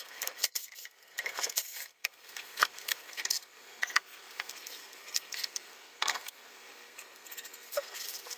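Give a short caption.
Light, irregular clicks, taps and rustles of hands handling wires and pushing connectors onto a treadmill motor control circuit board.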